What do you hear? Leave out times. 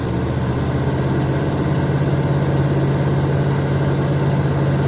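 1982 GMC crew cab's 350 small-block Chevy V8 running, heard at the tailpipe.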